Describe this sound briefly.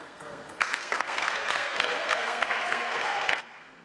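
Table tennis ball being struck back and forth by bats and bouncing on the table, sharp light clicks.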